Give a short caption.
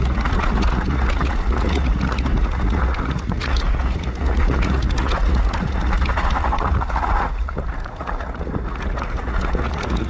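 Wind buffeting the action-camera microphone at speed, over mountain-bike tyres rolling on a wet dirt trail and the rattle and knocks of the bike over roots and bumps.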